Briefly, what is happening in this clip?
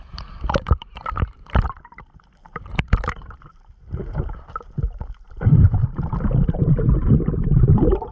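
Water gurgling, sloshing and bubbling around a camera dipping in and out just under the sea surface, with irregular splashes from swimmers.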